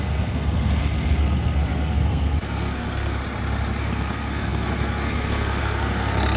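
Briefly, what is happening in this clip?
Diesel farm machinery running steadily.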